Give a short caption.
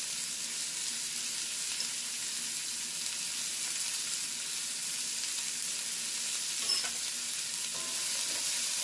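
Sliced bell peppers, onions, carrots and okra sautéing in oil: a steady sizzle.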